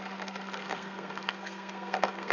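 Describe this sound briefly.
Small, irregular clicks and taps of a screwdriver and small bolts being worked into 3D-printed plastic engine parts, over a steady background hum.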